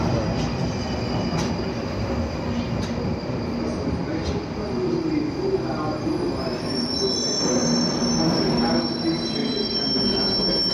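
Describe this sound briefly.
London Underground tube train running into the platform and braking to a stop.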